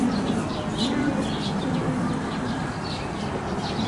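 Pigeons cooing low, with small birds chirping in short, repeated high notes.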